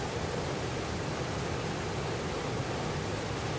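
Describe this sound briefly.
Whitewater of a river cascade rushing over rocks, a steady, unbroken rush of water.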